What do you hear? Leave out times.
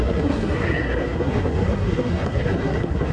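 Amtrak Empire Builder passenger train led by a P42DC diesel locomotive pulling past at close range, its engine giving a deep rumble.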